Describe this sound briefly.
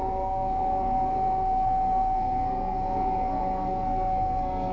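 Stainless-steel immersion blender running with a steady motor whine, emulsifying egg and oil into mayonnaise in a steel jug.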